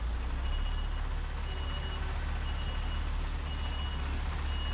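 Articulated lorry reversing, its reversing alarm beeping about once a second over the steady low rumble of its diesel engine.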